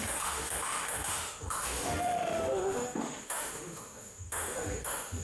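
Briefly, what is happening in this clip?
A table tennis ball being hit back and forth in rallies: short sharp clicks of the ball off the paddles and bouncing on the table, one after another, with voices in the background.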